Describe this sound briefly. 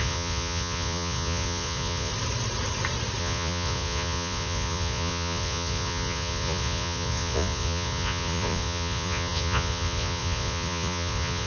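Chips frying in a skillet of hot oil: a steady sizzle with scattered sharp pops and crackles, over a steady low hum.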